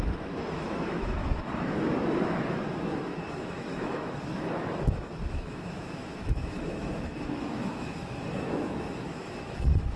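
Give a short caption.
Boeing 737 jet engines at takeoff thrust: a steady rushing jet noise that swells and eases in waves as the airliner rolls and climbs away. Several short, low thumps are heard through it.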